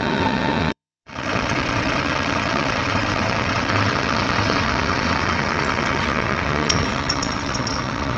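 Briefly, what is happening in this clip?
Electric S-Bahn train running along the track, a steady loud rumble with a high whine.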